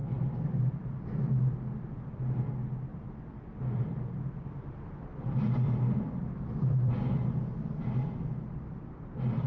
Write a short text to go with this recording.
traffic noise under the bridge, borderline: september 24, 2011